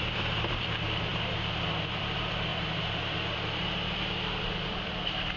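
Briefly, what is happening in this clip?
Lifted Jeep Cherokee's engine idling steadily.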